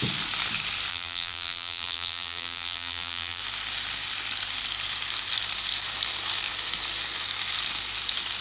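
Leeks and turnips frying in browned butter and sugar in steel pans over high heat: a steady sizzle with fine crackles as the sugar begins to caramelise.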